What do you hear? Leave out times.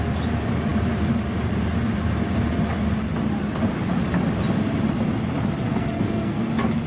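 A 2011 Caterpillar 319D L hydraulic excavator's diesel engine runs steadily while the machine swings its upper structure and moves on its tracks.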